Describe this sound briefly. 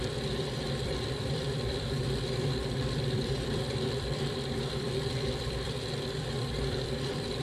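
Wind rumble and road noise picked up by a bike-mounted camera while riding uphill: a steady low rumble with no speech.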